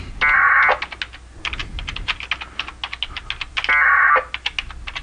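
Two short buzzing bursts of 1200-baud packet radio data tones from a VHF radio's speaker, about half a second in and about four seconds in, over the light clicking of typing on a computer keyboard.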